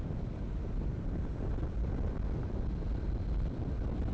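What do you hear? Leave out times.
Heavy wind buffeting on a helmet-mounted microphone, mixed with a motorcycle running along at road speed.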